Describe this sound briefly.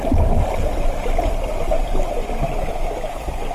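Muffled underwater sound picked up by a GoPro inside its waterproof housing.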